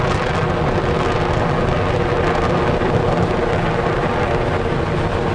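SpaceX Falcon 9's nine Merlin 1D engines running during ascent: a steady, unbroken rumble with no clear pitch and no breaks.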